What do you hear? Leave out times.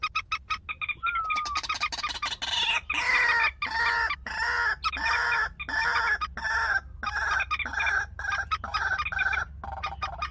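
Common moorhen calls played as a bird-lure recording.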